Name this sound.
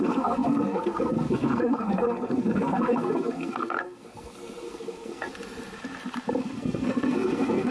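scuba bubbles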